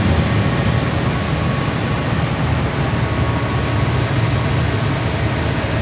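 Heavy truck cruising at highway speed, heard from inside its cab: a steady low rumble of engine and road noise.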